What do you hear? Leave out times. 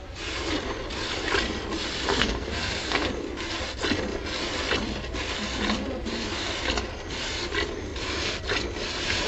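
Cow being milked by hand.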